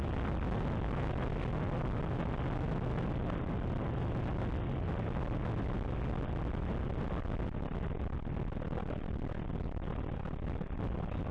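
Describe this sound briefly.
Airbus A320 on its landing rollout after touchdown, heard inside the cockpit: a loud, steady, deep rumble of engines, rushing air and wheels on the runway.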